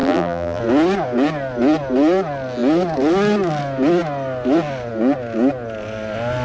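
Small pit bike engine revving up and down in quick, repeated throttle bursts, two or three a second, the pitch steadying for a moment near the end as it works around a motocross track.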